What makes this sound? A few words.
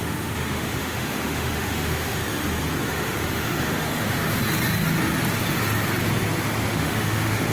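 traffic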